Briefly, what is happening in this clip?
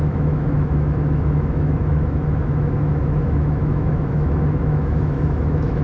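Airbus A320 cabin noise in cruise: the steady low drone of the engines and the airflow past the fuselage, with a deep hum that holds at an even level throughout.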